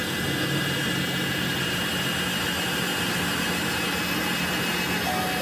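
Makita heat gun running steadily, its fan blowing hot air with an even rushing sound and a faint hum, as it fuses freshly applied beeswax paint in an encaustic painting.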